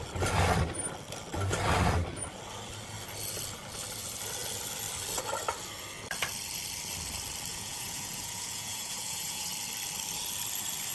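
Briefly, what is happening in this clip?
Vertical mortising machine running steadily while its bit is plunged again and again into a wooden chair leg. Each cut is a louder burst over the motor's hum.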